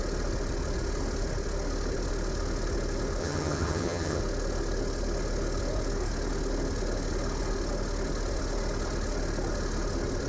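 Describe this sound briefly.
Caterpillar D7 3T crawler dozer's four-cylinder diesel engine running steadily as the dozer drives across the field.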